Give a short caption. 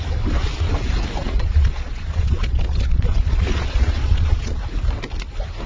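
Wind buffeting the microphone over water sloshing and splashing against the side of a small boat, with a few brief knocks and splashes.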